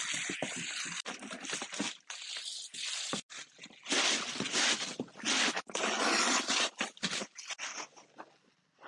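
A roll of black roofing underlayment being unrolled and handled, the plastic sheet rustling and crinkling, with louder bursts in the middle.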